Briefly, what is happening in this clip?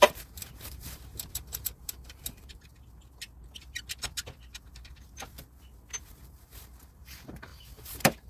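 Metal hand tools (wrenches and a socket) clinking, clicking and rattling against engine parts and brackets in a car's engine bay, in irregular sharp clicks with occasional flurries.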